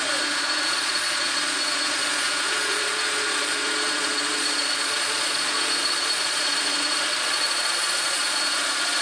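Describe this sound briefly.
Twin-engine wide-body jet rolling out on the runway after touchdown, a steady jet roar.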